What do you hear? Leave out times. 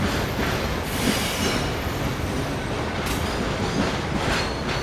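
Loaded tank-car freight train rolling slowly past: a steady rumble of steel wheels on rail.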